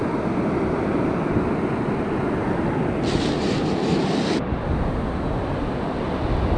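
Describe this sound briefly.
Strong wind buffeting the microphone over the steady wash of surf breaking on a sea beach.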